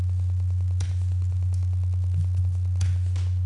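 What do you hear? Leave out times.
A steady low electrical hum.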